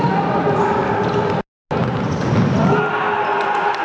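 Players' shouts and calls echoing in a sports hall, with thuds of the futsal ball and feet on the court. The sound cuts out completely for a moment partway through.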